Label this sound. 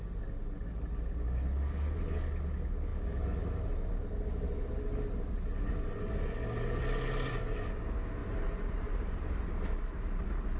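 car exhaust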